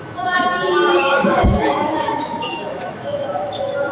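Voices of people talking in a large sports hall with hard surfaces, with one low thud on the floor a little under one and a half seconds in.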